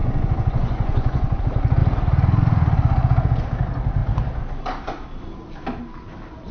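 Yamaha R15 V3's single-cylinder engine running as the motorcycle rolls slowly, then dying down from about three and a half seconds in as it eases off into the shed. A few light clicks follow near the end.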